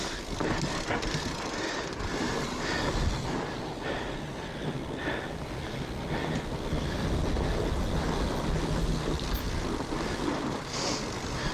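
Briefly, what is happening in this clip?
Fat bike being ridden: a steady rumble of tyres rolling and wind buffeting the microphone, with scattered short clicks and rattles from the bike.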